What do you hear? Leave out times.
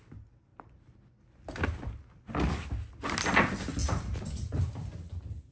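Puppy scuffling and thrashing with a plush toy on a fabric dog bed: a few faint clicks.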